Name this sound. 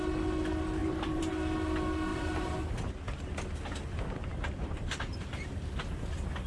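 train horn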